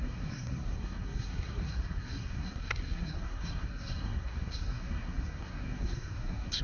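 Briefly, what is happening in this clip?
Outdoor park ambience: small birds chirping off and on over a steady low rumble.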